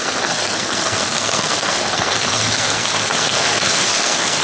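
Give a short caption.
Crabs frying in oil and masala in a pan: a steady sizzle with faint pops.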